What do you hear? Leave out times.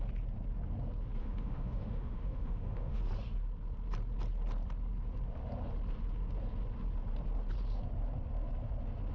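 Bicycle tyres rolling along a gravel path: a steady low rumble with scattered sharp clicks and crackles from grit and stones under the wheels.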